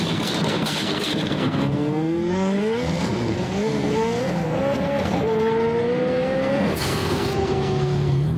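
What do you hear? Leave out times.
McLaren 720S twin-turbo V8 pulling hard through repeated accelerations, its note climbing and dropping back at each upshift.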